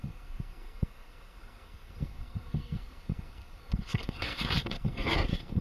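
Handling noise from a handheld camera: irregular low thumps and bumps. About three and a half seconds in, a louder stretch of scratchy rustling starts and lasts about a second and a half.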